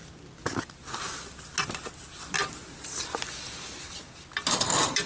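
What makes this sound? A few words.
spoon and pot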